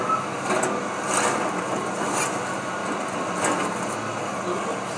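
Excavator's diesel engine running steadily while it tears into a wood-frame house, with a few sharp cracks and crunches of splintering timber and falling debris.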